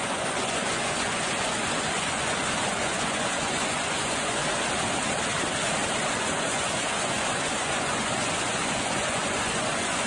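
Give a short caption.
Water pouring over a low weir and churning into foam below: a steady, unbroken rush.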